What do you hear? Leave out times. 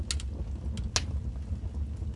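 Wood fire crackling, with irregular sharp pops and snaps over a low, steady rumble.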